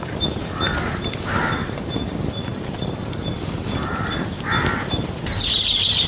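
Two pairs of faint bird calls, then from about five and a half seconds in a sudden loud, dense chorus of chirping from a weaver-bird colony around its hanging nests.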